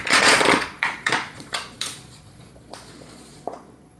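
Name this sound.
flour pouring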